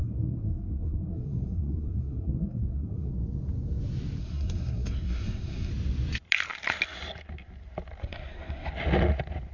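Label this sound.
camera handling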